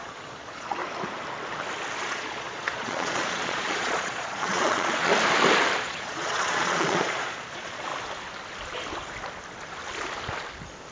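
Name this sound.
sea waves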